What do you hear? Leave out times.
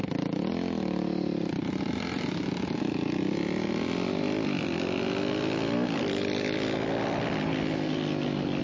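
190cc four-stroke single-cylinder pit bike engine under way, revving up and dropping back again and again as it runs up through the gears, with wind noise from the moving bike.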